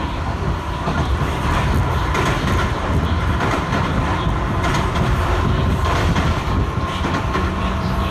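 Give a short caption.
Cabin noise of a 205-series electric commuter train running at speed: a steady low rumble of wheels on rail, with scattered knocks over rail joints and a thin whine that slowly rises in pitch.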